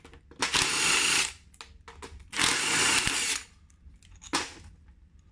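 Cordless drill driving a 5 mm hex bit, run in two short bursts of just under a second each to undo the Allen-key bolts of a two-piece wheel rim. Small clicks of metal parts being handled come between the bursts, and there is a brief sound near the end.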